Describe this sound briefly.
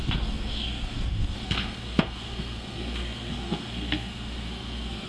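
Hammer tapping alignment pins into a steel seal housing.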